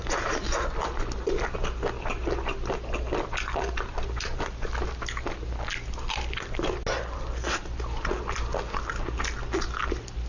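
Close-miked biting and chewing of a gimbap roll, with many short, irregular mouth clicks and smacks.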